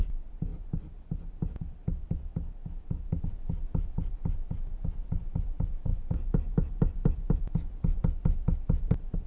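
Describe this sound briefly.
Colored pencil scratching over paper in many quick back-and-forth shading strokes, close to the microphone, with a couple of brief pauses.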